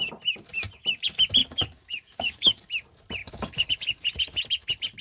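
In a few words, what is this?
duckling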